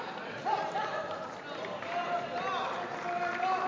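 Several voices shouting over each other above a crowd murmur, with a long drawn-out call in the second half: team members and supporters calling out to the judoka.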